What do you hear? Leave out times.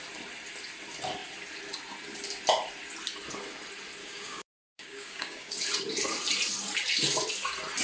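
Toothbrush scrubbing teeth: an irregular, continuous brushing and scraping with a few sharp clicks.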